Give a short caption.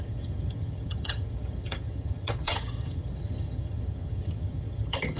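Metal spoon clinking against a ceramic bowl during eating: a few sharp, separate clicks.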